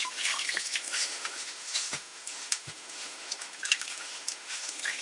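Slabs of pork fat being moved and packed by gloved hands in a large aluminium pot of brine: irregular splashing, sloshing and dripping, with a few dull knocks.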